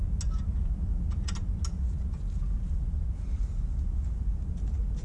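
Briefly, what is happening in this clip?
Scattered light metallic clicks and clinks of hand tools and fittings being worked at the alternator in a truck's engine bay, over a steady low rumble.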